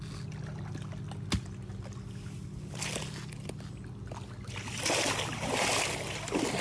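Pond water sloshing and splashing as a person wades through it, with louder, busier splashing in the last few seconds.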